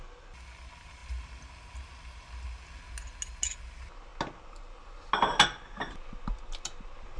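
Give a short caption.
Metal ladle clinking and knocking against a ceramic bowl and a steel pot as whole sandfish are scooped into the pot. The clinks are scattered.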